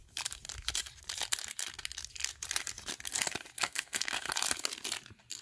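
Foil wrapper of a Panini Mosaic basketball card pack crinkling and crackling as it is handled and torn open by hand. The crackling is dense and irregular, with a short lull near the end.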